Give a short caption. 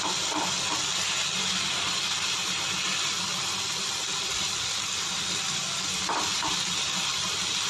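Tomatoes, onions and dried red chillies frying with a steady, quiet sizzle in a non-stick pan over a low flame, with a few soft taps of a spatula stirring them.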